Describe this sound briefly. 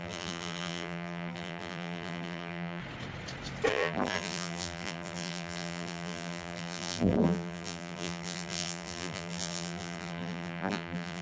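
Small objects handled and set down on a work table: faint handling noise.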